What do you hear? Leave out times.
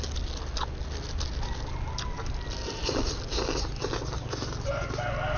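Live chickens clucking and a rooster crowing, with close clicks and smacks of chewing and tearing roast chicken.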